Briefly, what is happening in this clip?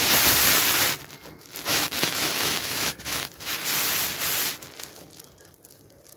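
Irregular bursts of rustling, scratchy noise, typical of a handheld phone's microphone being rubbed and moved.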